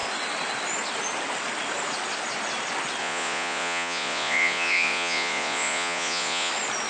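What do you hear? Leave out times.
Nature ambience.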